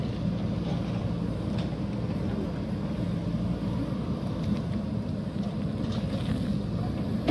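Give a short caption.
JCB 3DX backhoe loader's diesel engine running steadily under load while the backhoe bucket digs into loose earth and stones, with a few sharp knocks.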